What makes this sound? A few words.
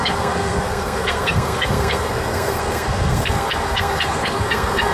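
black-necked stilt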